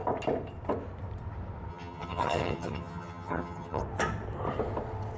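Scattered metal clinks and knocks, the loudest about two seconds in, as the metal brackets of an Air Lift LoadLifter 5000 air helper spring assembly are handled and set into position over a pickup's rear axle and spring perch.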